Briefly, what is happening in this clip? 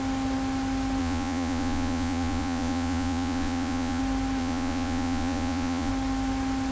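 A steady, unchanging hum of one low pitch with fainter higher tones above it, over a faint hiss.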